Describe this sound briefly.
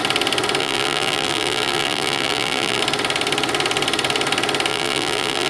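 Film projector running steadily: an even mechanical whirr and fast rattle of the film-advance mechanism, unchanging throughout.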